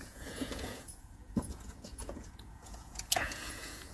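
Handling noise inside a car: a few light clicks and knocks over faint rustling, the sharpest about three seconds in.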